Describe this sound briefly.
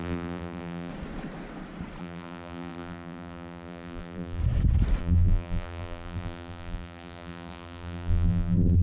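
Sea water lapping among shoreline rocks.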